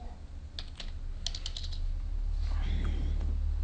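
Computer keyboard keys clicking: a couple of single keystrokes, then a quick run of about five, then a few fainter ones, over a steady low hum on the recording.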